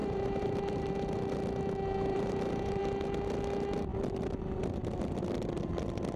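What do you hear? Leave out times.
Honda CBR600RR inline-four with a Two Brothers aftermarket exhaust running at a steady cruise. Its engine note holds near one pitch, dipping a few times, under constant wind rush on the microphone.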